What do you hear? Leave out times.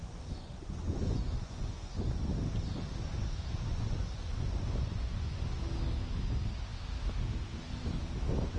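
Gusty wind rumbling on the microphone over a steady engine drone.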